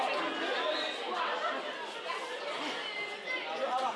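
Spectators in a hall chattering and calling out, many voices overlapping with no single clear speaker.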